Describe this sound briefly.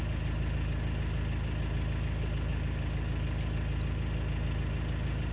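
Vehicle engine idling steadily, with a strong low hum and a few faint clicks.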